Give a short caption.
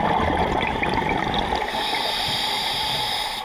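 Scuba diver breathing through a regulator underwater.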